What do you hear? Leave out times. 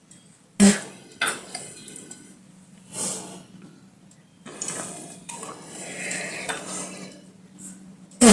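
A small dish or glass being handled, clinking and knocking.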